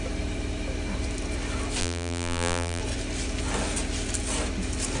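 Metal cake tin and oven wire rack clinking and scraping as the tin is slid out and turned round in a small galley oven: a few scattered light knocks over a steady low hum.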